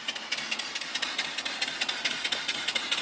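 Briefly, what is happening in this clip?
Homemade single-cylinder vertical steam engine (3-inch bore, 3-inch stroke) running smoothly under steam, its rapid, even exhaust beats over a steady hiss of escaping steam.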